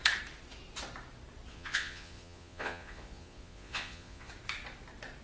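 About seven faint, sharp metallic clicks and clinks at uneven intervals, the loudest under half a second in. These are hex keys being fitted into and worked against tight socket cap screws on a cast-iron lathe carriage.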